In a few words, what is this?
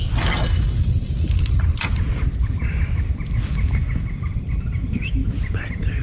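trolling motor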